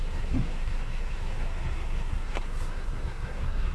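Steady low rumble of a parked car, heard from inside the cabin, with a single faint click about two and a half seconds in.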